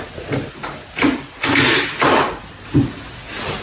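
Knocks and clicks from an antique brass chandelier being handled and plugged in on a work table after rewiring: several light knocks, with two louder ones near the middle.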